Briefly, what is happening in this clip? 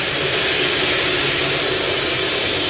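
Automatic fire extinguisher discharging after its fusible link has released: a steady hiss of agent spraying from the nozzle, slowly fading.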